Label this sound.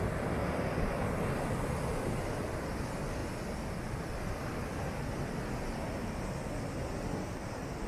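river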